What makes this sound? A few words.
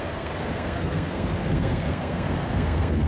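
thunderstorm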